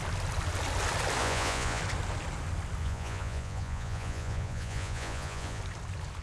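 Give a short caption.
Open-air shore ambience of shallow sea water washing around a wading angler.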